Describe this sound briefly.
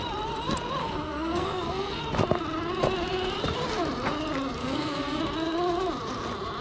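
Small electric motor and gearbox of an RC rock crawler whining, the pitch rising and falling with the throttle as the truck climbs over rock.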